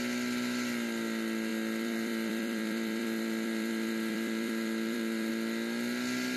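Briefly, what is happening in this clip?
Portable fire pump engine running steadily at high speed, pushing water through the hose lines to the nozzles. Its pitch steps up slightly, drops back.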